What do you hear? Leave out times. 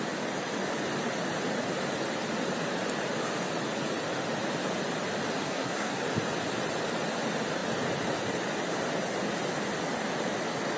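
Steady rushing of the swollen, flooding Guadalquivir river, fast water pouring past the banks and an old river mill.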